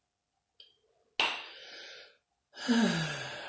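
A woman's tired breathing: a sudden breathy rush about one and a half seconds in, then a longer sigh whose voice falls in pitch.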